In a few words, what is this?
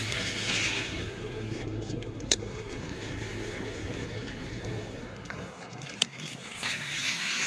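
trolling motor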